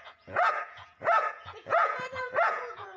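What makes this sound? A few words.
dog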